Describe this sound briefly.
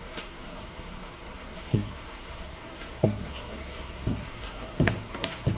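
Wooden rolling pin rolling out a small round of pastry dough on a plastic board.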